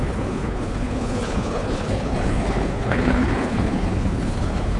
Oldenburg Hbf - main station, hall ambience
Oldenburg Hbf, main station, hall ambience
(Sony PCM D50, DPA4060)